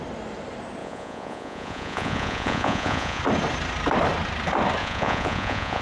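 A steady background noise for about two seconds, then nails being driven into a timber house frame: irregular sharp knocks, about one or two a second.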